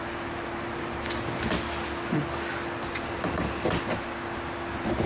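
Fine-tipped ink pen flicking short strokes on sketch-pad paper: a handful of quick scratches about two seconds in, a cluster near four seconds and more near the end, over a steady low hum.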